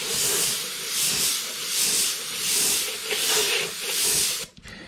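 Airbrush hissing as it sprays a light black base coat, swelling and fading about once a second with each pass, then stopping near the end.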